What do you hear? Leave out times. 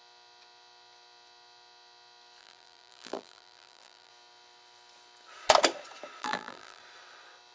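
Steady electrical hum with several fixed tones, including a faint high whine.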